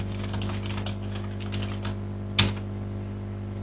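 Typing on a computer keyboard: a quick run of soft keystrokes for about two seconds, then one louder click a little later, over a steady low electrical hum.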